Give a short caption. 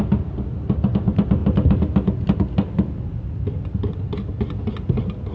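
Two metal spatulas chopping and tapping rapidly against a round steel ice-cream pan, cutting strawberry into the freezing cream mix for rolled ice cream.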